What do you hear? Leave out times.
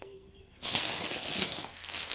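Plastic wrapping crinkling and crackling as a packet is handled close to the microphone.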